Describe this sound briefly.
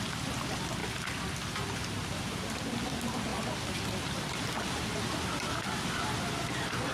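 Water boiling in a metal wok while a wooden spatula stirs and knocks against the pan, giving scattered sharp clicks over the steady bubbling.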